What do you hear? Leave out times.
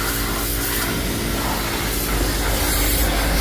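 Pressure washer spraying a dirt bike: a steady hiss of the water jet, with the washer's motor humming underneath.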